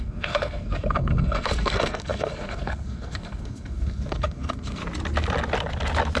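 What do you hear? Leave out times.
Hard plastic toy wheels and parts clicking and tapping as they are handled and pushed onto thin metal axles: an irregular run of small sharp clicks.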